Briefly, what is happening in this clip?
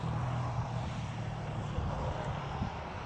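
Aircraft engine droning steadily over a rough, continuous rumble.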